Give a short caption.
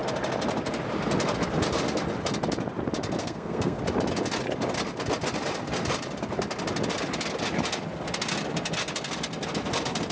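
Land Rover Defender driving over a rough dirt track, heard from inside its open-sided back: steady engine and tyre noise with constant rattling and knocks from the bumpy ground, and wind rumbling on the microphone.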